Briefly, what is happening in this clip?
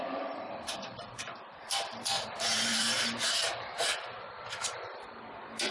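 Hand screwdriver turning power-supply mounting screws into a steel PC case: a string of short, irregular metal scraping and grinding strokes as the screws thread into the case, with brief pauses between turns.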